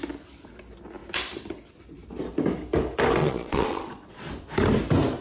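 Wooden box and wooden drawers of a watchmaker's bench being handled: a knock as the box lid shuts, another just over a second in, then a run of knocks and sliding scrapes from about two and a half to four seconds, and more knocks near the end.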